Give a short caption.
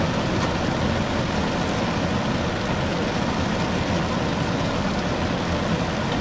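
Rain falling steadily on a car roof, an even wash of noise.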